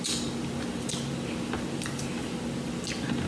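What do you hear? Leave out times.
Close-up eating sounds: scattered wet clicks and smacks of chewing seafood, with fingers picking at the pieces, over a faint steady hum.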